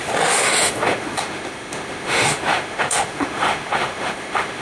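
Close-up chewing of a mouthful of rice mixed with curry, with small wet mouth clicks. Two breaths through the nose come about half a second in and again at about two and a half seconds, the first the loudest sound.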